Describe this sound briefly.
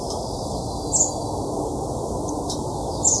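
Small songbirds chirping.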